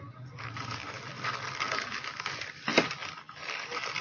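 Clear plastic bags crinkling and rustling under a hand handling bagged accessories, with a sharper crackle at the start and again about three seconds in.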